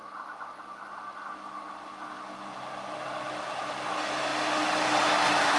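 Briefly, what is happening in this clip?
Anpanman Torokko diesel train approaching and passing close by.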